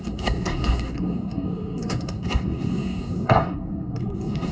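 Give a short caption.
Kitchen knife sawing through a whole pineapple, rind included, on a wooden cutting board: a run of quick rasping strokes through the tough skin.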